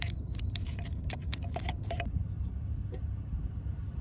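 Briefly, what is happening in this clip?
Metal oyster pick scraping, tapping and clicking against oyster shells on a rock as the oysters are pried open, with a steady low rumble underneath.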